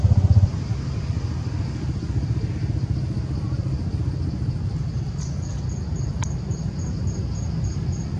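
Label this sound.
traffic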